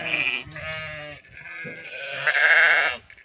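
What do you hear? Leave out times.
A flock of sheep bleating at feeding time, one call after another with short gaps, as they crowd in for hay.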